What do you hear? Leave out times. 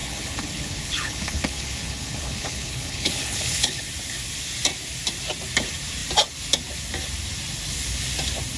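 Noodles, beef and vegetables sizzling in a stainless steel wok while a metal ladle stirs and scrapes them.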